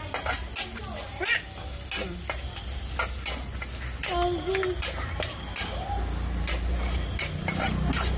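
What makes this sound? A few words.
wok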